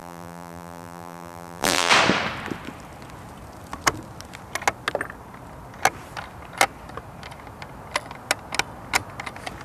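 A single shot from a Sako S20 bolt-action rifle in .308 about one and a half seconds in, the loudest sound, dying away over about a second. Then the bolt is worked with a string of sharp metallic clicks as the next cartridge fails to feed cleanly and is handled in the ejection port.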